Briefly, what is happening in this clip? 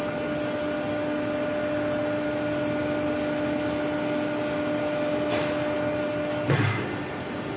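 Drop tower ride's lift machinery running with a steady hum and mechanical noise.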